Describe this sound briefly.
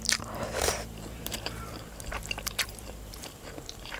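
Close-miked eating: instant noodles slurped and chewed, with irregular sharp crunches and clicks from bitten food and chopsticks.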